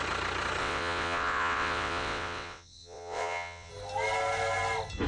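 A small electric motor of a miniature toy tractor hums steadily. Then a toy steam locomotive's sound unit gives two whistle blasts, each several tones at once, the second one longer. From about five seconds in, rhythmic chugging ticks follow as the toy train runs.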